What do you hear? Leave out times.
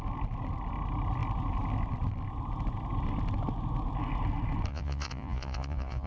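Wind rushing over a bicycle-mounted camera's microphone while the bike rolls along at race speed, with a steady low rumble of tyres on the road and scattered sharp clicks and knocks from the bike.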